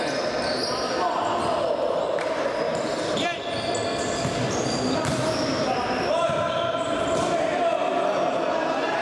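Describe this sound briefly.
Futsal being played on an indoor court: the ball being kicked and bouncing on the floor amid players' shouts, all echoing in a large sports hall.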